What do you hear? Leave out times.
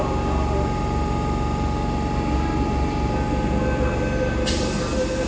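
An MTR M-train electric multiple unit standing at an underground platform, its onboard equipment humming steadily with several steady tones.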